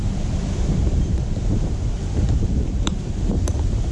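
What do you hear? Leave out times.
Wind buffeting the microphone: a steady, uneven low rumble, with a few faint clicks scattered through it.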